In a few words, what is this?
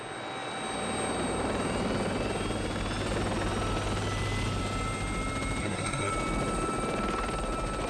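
helicopter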